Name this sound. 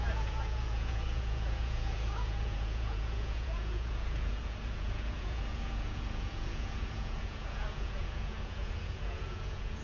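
bus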